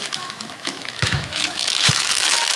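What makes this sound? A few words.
plastic bag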